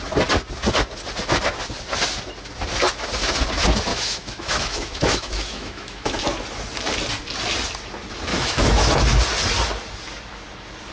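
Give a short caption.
Cardboard being handled as a large shipping box is unpacked: cardboard inserts and flaps pulled out and tossed aside, with rustling, scraping and many short knocks.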